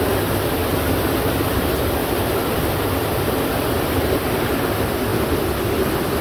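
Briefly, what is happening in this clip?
Steady rushing of a waterfall's falling water.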